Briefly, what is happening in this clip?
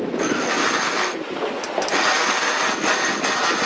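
Wind and rushing water aboard a sailing yacht under way.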